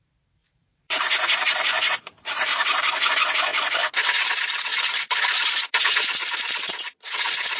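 Hand file rasping rapidly back and forth along the edge of a silver sheet blank held against a wooden bench pin, shaping the cut edge. It starts about a second in and goes in several long runs of strokes with brief pauses between them.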